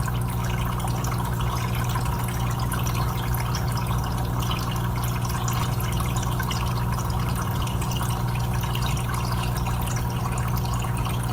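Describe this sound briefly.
Aquarium filter running: a steady trickle of water over a constant low hum from the pump.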